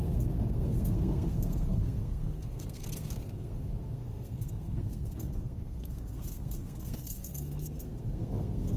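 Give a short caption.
In-cabin sound of a 2014 Subaru XV Crosstrek's flat-four driving on a dirt road: a heavy rumble of tyres over dirt and gravel under the engine's hum, which rises and falls gently for a while. Light clinking and rattling from the interior runs through it.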